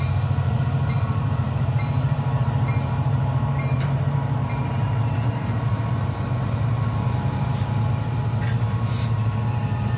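Union Pacific diesel freight locomotives rumbling steadily past at close range, the horn's last note cutting off right at the start. A grade-crossing bell dings repeatedly over the engine noise, and the freight cars start rolling by near the end.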